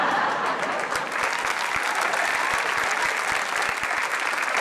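Live studio audience applauding: many hands clapping in a dense, steady patter.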